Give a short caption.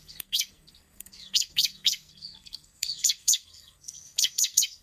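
Bar-winged prinia (ciblek) singing.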